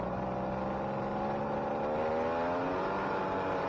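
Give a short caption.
Jet boat's engine running under way, with water rushing and spraying along the hull.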